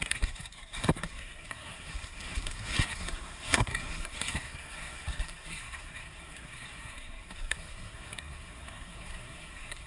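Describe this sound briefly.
Wind rushing over the camera microphone as a Trek Slash 9 mountain bike descends a dirt downhill track at speed, with tyres on the loose dirt and frequent sharp knocks and clatters from the bike hitting bumps.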